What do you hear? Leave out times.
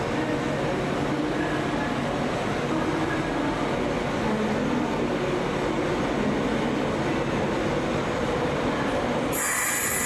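A train moving through a station with a steady hum.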